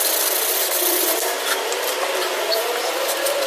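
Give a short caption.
A cloth rag soaked in acetone is rubbed hard over the back of a sheet of photocopy paper lying on fabric, a faint scrubbing of cloth on paper.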